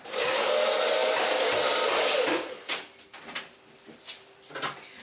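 Handheld hair dryer blowing on the iced-up freezer compartment to melt the ice, running steadily for about two seconds before it cuts off. A few short knocks and scrapes follow.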